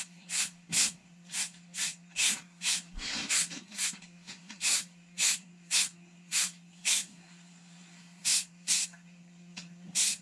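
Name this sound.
spray can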